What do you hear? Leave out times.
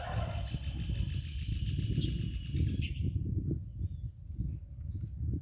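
Birds calling.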